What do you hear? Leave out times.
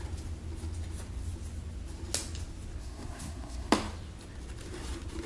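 Small folded paper slips being handled and unfolded by hand.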